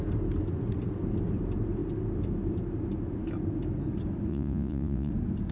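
A car driving, heard from inside the cabin: a steady low rumble of engine and road noise, with faint scattered ticks.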